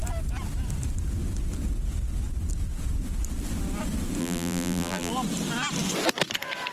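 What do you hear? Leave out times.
Wind rumbling on the microphone, with faint goose honks over it.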